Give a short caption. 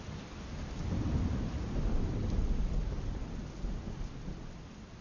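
Steady rain falling.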